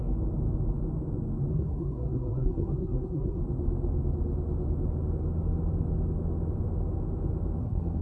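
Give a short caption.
Engine and tyre rumble heard from inside a car driving on a snow-covered road.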